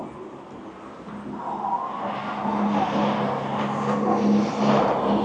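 A motor vehicle going by, its steady engine hum and road noise growing louder from about one and a half seconds in.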